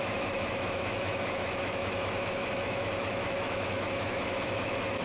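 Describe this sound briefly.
Steady engine-room noise of a ship's running diesel engine: a constant drone with a steady higher whine over it, unchanging throughout.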